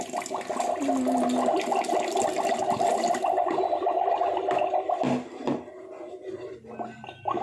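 Water glugging and gurgling as it is poured from a plastic potion bottle into a toy cauldron, with a sharp knock about five seconds in.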